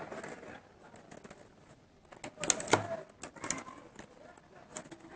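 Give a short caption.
Scattered light clicks of a metal hand transfer tool and latch needles on a Passap knitting machine's needle bed, as stitches are moved one by one to decrease for the neckline.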